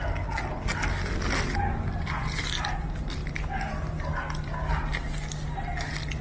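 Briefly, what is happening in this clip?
Clear plastic sheet crinkling and crackling in irregular bursts as hands wrap and tie it around a soil-filled air-layering (marcot) ball, over a steady low hum.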